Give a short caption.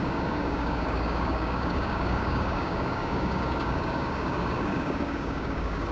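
Four-wheel-drive travel truck driving along a bush track, its engine and road noise running steadily.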